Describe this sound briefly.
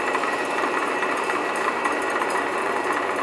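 Grizzly G0768 benchtop lathe running at a steady speed, its motor and drive giving an even machine whine with a steady high tone.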